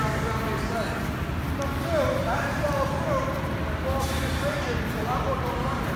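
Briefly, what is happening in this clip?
Indistinct talking over a steady low hum.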